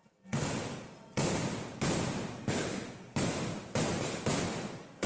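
A chain of kathina, Kerala's iron-tube ground firecrackers, going off one after another along a line: about ten loud blasts, roughly one every half second to second, each dying away before the next, coming faster near the end.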